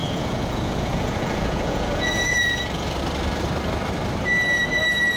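Steady noise of road traffic on a busy roadside. A high, steady tone sounds twice over it: briefly about two seconds in, and longer near the end.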